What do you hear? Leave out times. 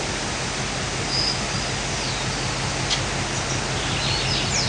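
General Motors G-22 diesel locomotive approaching at a distance.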